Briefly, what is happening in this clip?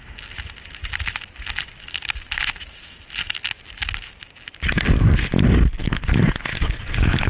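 Camera handling noise: light crackling and scattered clicks.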